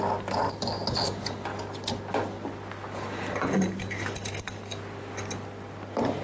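Small metal clicks and clinks as a mounting washer and nut are fitted onto a reverse osmosis faucet's threaded stem under a stainless steel sink, with an adjustable wrench put to the nut near the end. A steady low hum runs underneath.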